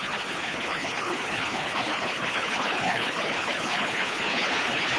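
A steady, even hiss that grows slightly louder toward the end.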